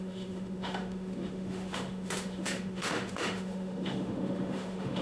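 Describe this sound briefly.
A deck of oracle cards being shuffled by hand: scattered soft flicks and rustles of the cards.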